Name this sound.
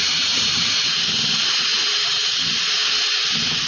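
hand mixer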